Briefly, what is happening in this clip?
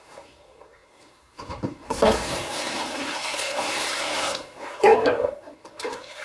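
Water pouring and splashing in a plastic basin during washing by hand.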